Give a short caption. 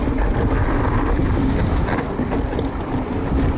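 Wind rushing over the microphone and tyre noise as a Transition Sentinel mountain bike is ridden along a trail, with frequent knocks and rattles from the bike over bumps.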